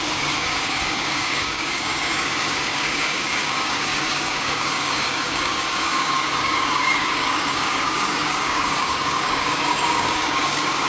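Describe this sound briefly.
Band sawmill running steadily with a dense, even machine noise.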